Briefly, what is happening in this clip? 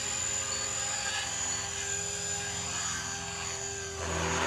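Electric Align T-Rex 500 RC helicopter flying 3D aerobatics: a steady high motor and rotor whine.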